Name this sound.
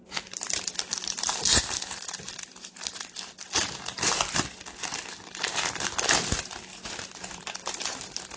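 foil wrapper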